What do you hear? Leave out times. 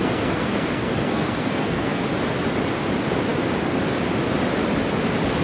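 Ocean surf breaking on a beach.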